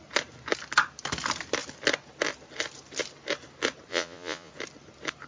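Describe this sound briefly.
Close-miked crunching of a chunk of chalk being bitten and chewed.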